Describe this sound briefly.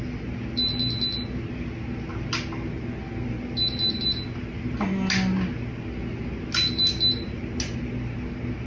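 Mug heat press beeping.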